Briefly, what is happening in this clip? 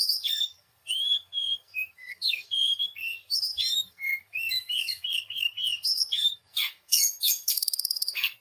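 Oriental magpie-robin singing.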